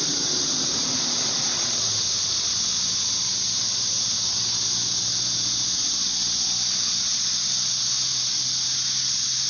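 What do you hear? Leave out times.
Korean horse cicadas (Cryptotympana dubia) buzzing in one steady, unbroken high-pitched drone.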